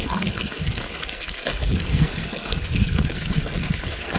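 Wind buffeting the microphone: an uneven low rumble that swells and drops in gusts, over a steady hiss.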